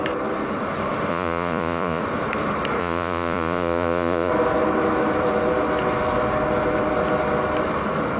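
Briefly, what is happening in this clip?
Distant Union Pacific genset switcher locomotives and an intermodal freight train running, heard as a steady rumble.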